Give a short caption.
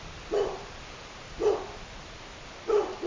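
Old English Sheepdog barking.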